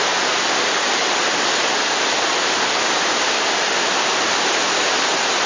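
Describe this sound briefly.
Fast mountain stream rushing over boulders in small cascades.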